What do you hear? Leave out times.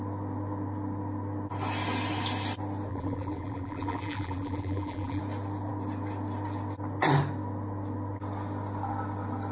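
Teeth being brushed at a bathroom sink with water running, over a steady low hum.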